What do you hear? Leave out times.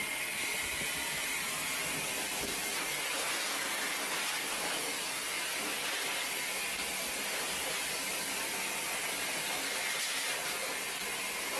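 An electric dog-grooming tool's motor runs continuously with a hiss and a faint whine.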